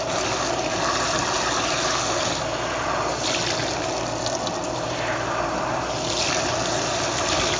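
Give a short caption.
Faucet spray head running a steady stream of water into a sink and splashing down the drain.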